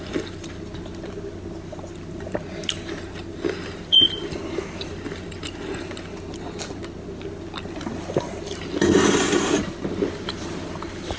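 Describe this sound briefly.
Chewing and crunching on pieces of a fired clay cantarito cup.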